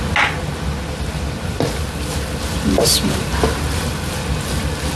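A spoon knocking and scraping against a cooking pan while stirring minced chicken, four sharp knocks with the first the loudest, over a low steady hum.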